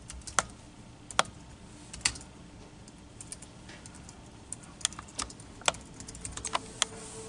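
Typing on a thin Apple computer keyboard: scattered, irregular key taps that come more often in the second half.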